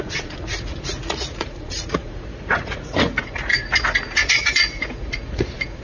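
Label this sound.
spray bottle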